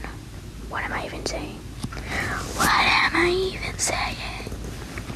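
Soft whispering, too faint for the words to be made out.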